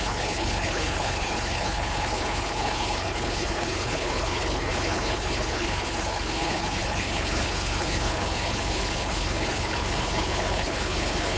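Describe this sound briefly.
Rotovac 360i rotary carpet-extraction head running over carpet under vacuum suction, a steady loud machine drone with a constant whine, extracting the cleaning solution from the pile.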